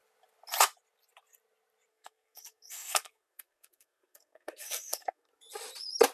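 A cordless impact driver being worked on the faceplate screws along the bottom edge of a dishwasher door: four short clicks and rattles about a second and a half apart, the last the loudest.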